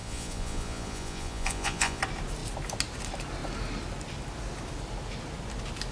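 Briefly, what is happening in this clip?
Plastic clicks from a hand working a Sony Handycam camcorder's side controls and connector.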